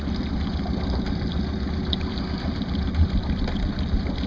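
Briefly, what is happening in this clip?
Boat motor running steadily at slow trolling speed, an even drone with a few faint ticks scattered through it.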